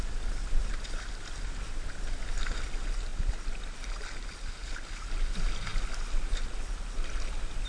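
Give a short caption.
Surf water sloshing and splashing around a wading angler as a hooked striped bass thrashes at the surface, over a steady low rumble.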